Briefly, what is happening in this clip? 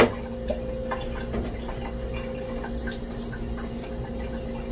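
Small clicks, taps and scrapes of a fishing reel being scrubbed clean of salt crust at a sink.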